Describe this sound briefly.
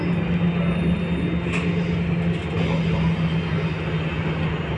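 Scania K230UB city bus heard from inside the passenger cabin: the rear-mounted diesel engine runs with a steady hum.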